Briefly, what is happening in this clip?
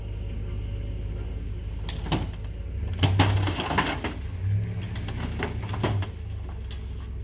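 A Chevy Silverado 2500 pickup's engine running steadily while it drags an old metal refrigerator out of a sinkhole.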